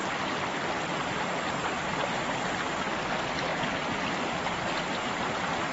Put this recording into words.
Streams of sound, Very hot weather, Zoom H2n MS+XY